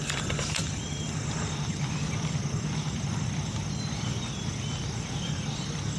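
A sharp click about half a second in, with a fainter one just before it, from a Lew's Speed Spool baitcasting reel as the retrieve begins. After it comes steady low outdoor ambience with faint bird chirps and insects.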